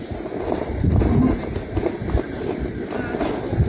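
Wind buffeting the microphone in irregular low rumbles and knocks.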